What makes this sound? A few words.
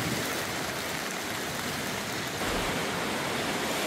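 rain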